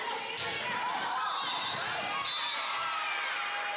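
Volleyball being struck during a rally on an indoor court, a few sharp hits ringing through a large echoing gym, over players calling and spectators talking and shouting.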